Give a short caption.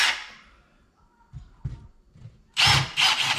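Cordless drill boring into a wall. It starts with a string of short trigger pulses.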